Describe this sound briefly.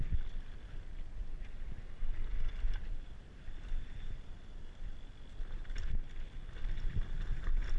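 A mountain bike descending a rough dirt trail at speed, with the rider's wind buffeting the camera microphone into a loud rumble. Frequent sharp knocks and rattles come from the bike as it hits bumps and roots, bunching up in the rougher sections.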